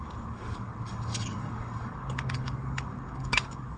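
Scattered light clicks and ticks of hand tools and small parts being handled, over a steady low hum; one sharper click about three and a half seconds in.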